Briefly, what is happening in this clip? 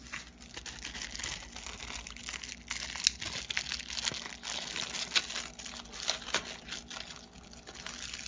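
Two sharp knocks.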